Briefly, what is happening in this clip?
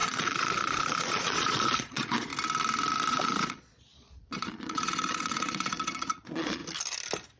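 Wind-up toy robot cart running across a hardwood floor: its clockwork motor whirs steadily and the toy clatters and rattles as it rolls.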